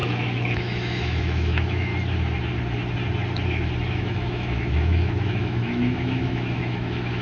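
Steady low electrical hum of running aquarium equipment such as filters and air pumps, with some low rumbling in the middle.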